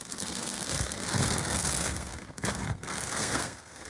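Clear plastic bags of jigsaw puzzle pieces crinkling and rustling as they are handled and lifted, with the loose pieces shifting inside.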